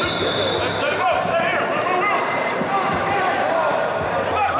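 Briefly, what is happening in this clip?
Several voices talking over one another on a football field, with a few scattered thumps.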